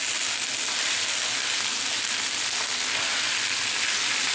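Blanched asparagus frying in bacon fat and butter in a skillet, a steady sizzle as it is tossed with tongs.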